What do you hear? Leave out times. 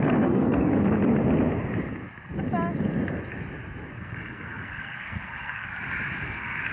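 Wind buffeting the microphone.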